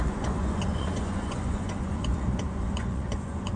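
Car interior with the engine running low and the turn-signal indicator ticking evenly about three times a second while parking. There is a low thump right at the start.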